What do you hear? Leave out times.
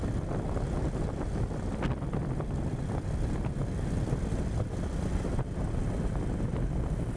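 Steady rumble of a motorbike ride: wind buffeting the microphone over the engine and tyre noise.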